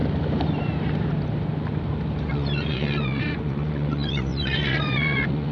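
Gulls calling over the water: short series of harsh calls about two seconds in, again about a second later and once more near the end, over a steady low hum and a wash of wind and water noise.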